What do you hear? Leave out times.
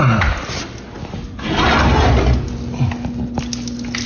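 Snake enclosure doors and tubs being handled: a run of knocks and thuds.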